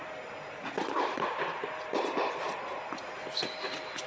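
Tennis racket strikes and ball bounces echoing in an indoor tennis dome: a serve struck about a second in, then quick bounces and the return, and a forehand struck near the end. A short high squeak comes about three and a half seconds in.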